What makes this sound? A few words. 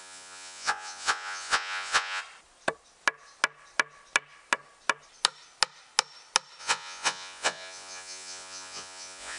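hatchet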